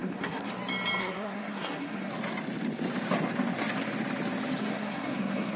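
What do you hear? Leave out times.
Heavy diesel machinery running steadily as a backhoe loader digs soil and loads a tractor trolley, with a few knocks along the way.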